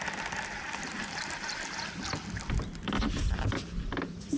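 Knocks and bumps of a fishing rod and tackle being handled in a small boat, over a light steady hiss, with one sharp click near the end.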